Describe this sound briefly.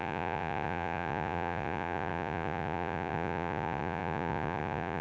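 Steady running noise heard from inside a Tokyu 3000 series electric train car travelling through a tunnel, with no rise or fall in pitch.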